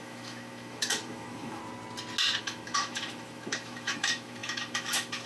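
Small metal hip flask being handled: a sharp clink about two seconds in, then a run of small clicks and taps as the flask and its cap are worked in the hands.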